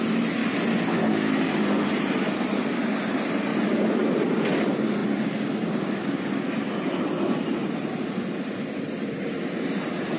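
Steady road-traffic noise from passing vehicles, a continuous rush with a faint engine hum early on and a single light knock about four and a half seconds in.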